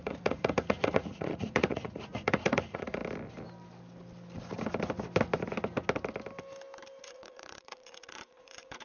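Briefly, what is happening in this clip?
Metal parts of a Dake arbor press being handled on a steel bench.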